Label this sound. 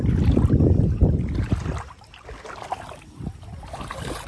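wading footsteps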